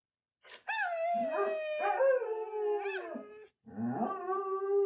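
A 10-month-old German shepherd howling. A long howl starts about a second in and slides down in pitch, then a second, steadier howl follows near the end.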